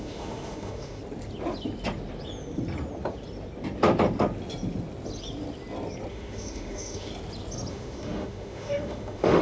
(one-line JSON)
{"title": "Saint-Martin-de-Ré, France - The marina", "date": "2018-05-20 07:30:00", "description": "The very soft sound of the marina during a quiet low tide, on a peaceful and shiny sunday morning.", "latitude": "46.21", "longitude": "-1.37", "altitude": "2", "timezone": "Europe/Paris"}